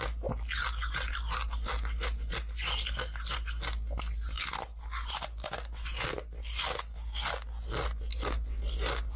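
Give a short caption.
Ice sticks bitten and chewed close to the microphone.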